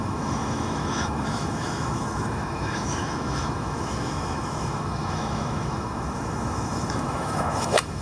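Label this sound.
golf club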